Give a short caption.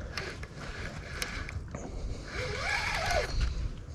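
Spinning reel working as a hooked fish is played on the line: a faint, zipper-like whirring with scattered small clicks.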